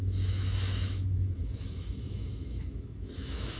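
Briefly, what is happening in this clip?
Slow, rhythmic breathing.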